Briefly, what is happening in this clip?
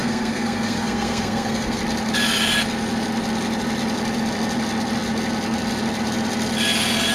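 Electric wood router running as it cuts along a plank, its motor whine dipping and rising in pitch under the load.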